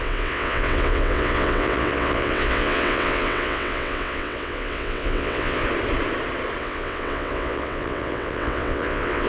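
Ocean surf and wind: a steady, soft rush of breaking waves, swelling a little about half a second in.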